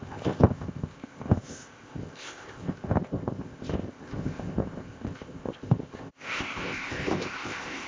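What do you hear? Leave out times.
Motorized outrigger fishing boat under way: the engine's low running drone mixed with wind buffeting the microphone and scattered knocks on deck.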